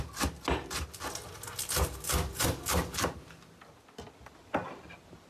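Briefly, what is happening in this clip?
Chef's knife slicing green onion on a bamboo cutting board.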